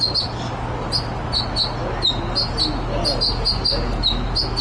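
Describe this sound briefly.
Small songbirds chirping.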